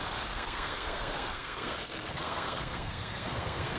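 Steady hiss of surf washing over a shingle beach, with wind on the microphone.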